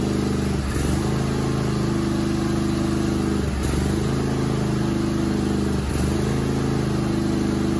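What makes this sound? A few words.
tractor engine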